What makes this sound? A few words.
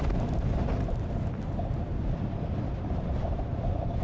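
ambience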